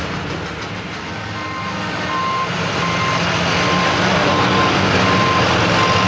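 Vehicle reversing alarm beeping steadily, about one and a half beeps a second, starting about one and a half seconds in, over an antique pulling tractor's engine running at low speed that grows louder toward the end.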